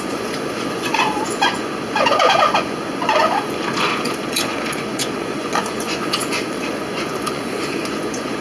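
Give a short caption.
A person gulping a drink from a plastic bottle.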